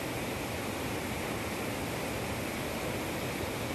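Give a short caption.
Whitewater rapids rushing over boulders in a swollen mountain river, a steady loud rush of water.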